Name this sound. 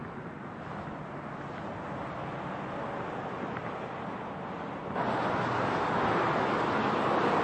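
vehicle noise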